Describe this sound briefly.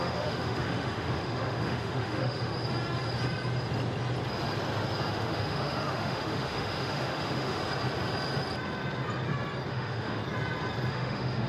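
T-14 Armata tanks and other tracked armoured vehicles driving past on pavement.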